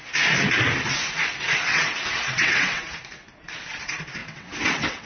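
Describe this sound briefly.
Irregular metallic knocks, clicks and short scraping clatter from steel shelving parts being handled and fitted at the top of a mobile shelving unit, in a few clusters with quiet gaps between.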